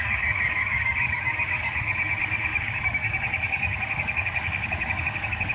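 Rostock Max delta 3D printer running a print, its stepper motors giving a steady high whine as the print head moves. The whine drops out briefly just after the start and turns into a fast, even warble about halfway through.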